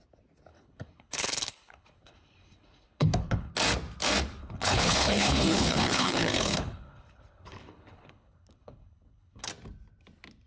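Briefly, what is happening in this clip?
Cordless ratchet spinning fasteners in during reassembly of a truck's shifter area: several short bursts.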